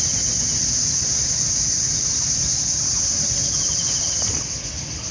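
Steady high-pitched drone of insects with a low rumble underneath, and a few faint short chirps.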